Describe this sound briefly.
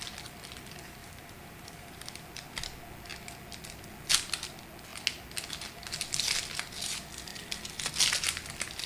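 Foil wrapper of a Panini Prizm Sparkle trading-card pack crinkling and tearing as it is opened by hand.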